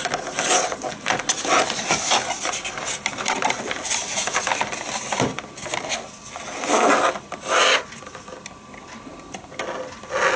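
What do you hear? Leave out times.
Router and red Ethernet cable being handled on a wooden desk: irregular rubbing, scraping and light knocks, starting after a quiet stretch of faint hum.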